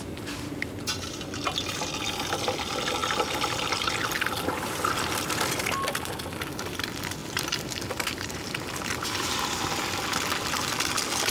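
Food sizzling in a frying pan: a steady hiss with scattered crackling pops.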